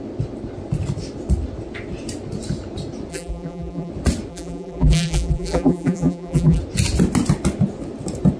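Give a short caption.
A small puppy playing on an elevated mesh dog cot.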